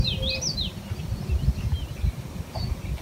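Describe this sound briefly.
Songbirds singing outdoors.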